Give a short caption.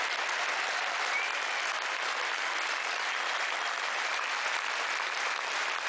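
Large concert audience applauding steadily, a dense, unbroken clapping.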